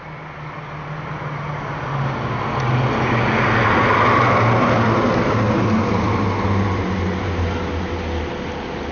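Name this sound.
siren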